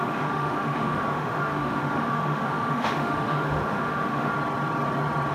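16-bay rack-mount RAID disk array (a Promise VTrak rebrand) running with its cooling fans settled down to idle speed after power-on: a steady whir with a thin high whine, quieter than at startup but plainly audible.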